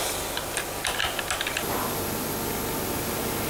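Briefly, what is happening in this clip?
Computer keyboard being typed on.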